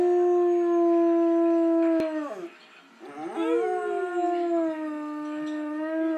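Vizsla dog howling: two long, steady howls. The first drops in pitch and ends about two and a half seconds in; the second starts with a short rise and is held until near the end.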